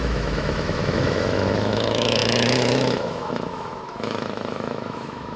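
Diesel engine of a truck tractor unit pulling away under hard acceleration, the heavy throttle shown by thick black exhaust smoke. There is a brief high hiss about two and a half seconds in, and then the engine fades as the truck moves off.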